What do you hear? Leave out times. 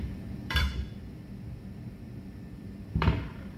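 Steel tire irons clanking against a truck tire's steel wheel rim as the bead is worked by hand.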